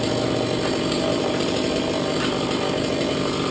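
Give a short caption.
Chainsaw running steadily and without a break, its pitch shifting slightly now and then.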